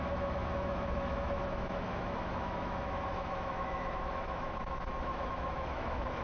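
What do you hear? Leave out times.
Scania OmniCity single-deck bus driving at a steady speed, heard from inside the rear saloon. The engine and driveline run with a steady whine over the low rumble of the road and tyres.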